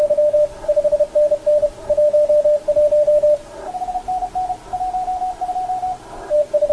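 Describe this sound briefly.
Morse code (CW) received off air on the 20-metre band by an ICOM IC-7610 transceiver: a keyed on-off beeping tone.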